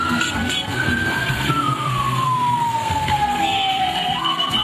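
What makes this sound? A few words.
police siren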